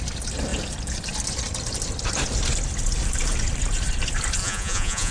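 Hot engine oil pouring from the drain-plug hole of the oil pan into a drain pan in a steady, splashing stream, just after the drain plug has been pulled. A sharp knock sounds about two seconds in.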